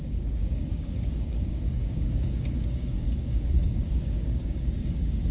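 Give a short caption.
Car driving slowly, a steady low rumble of engine and tyres heard from inside the cabin.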